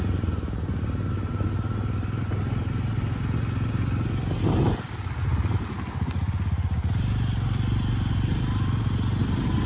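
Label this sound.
motorcycle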